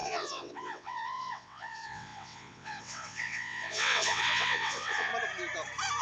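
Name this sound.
rooster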